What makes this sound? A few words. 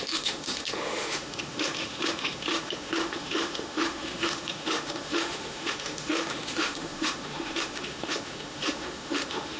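chewing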